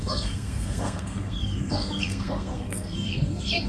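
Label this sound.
bird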